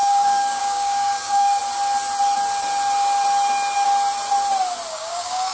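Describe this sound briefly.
Handheld electric paint sprayer running, its motor giving a steady high whine with a hiss of spray.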